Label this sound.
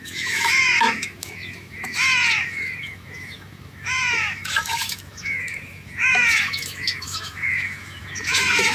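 crow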